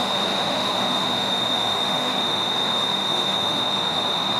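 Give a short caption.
Large whole-tree wood chipper running under load as a tree is fed into it: a loud, steady mechanical noise of engine and cutting drum.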